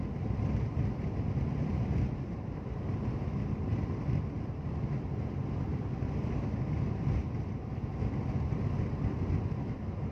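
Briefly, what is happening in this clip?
Steady road noise inside a moving car's cabin at highway speed: tyres on the pavement and the engine running, with a low, even rumble.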